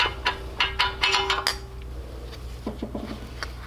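Metal engine internals of a Predator 301cc clinking and knocking against the cast block as they are worked loose during teardown, with a light metallic ring under the clinks for about the first two seconds. Softer clicks follow near the end.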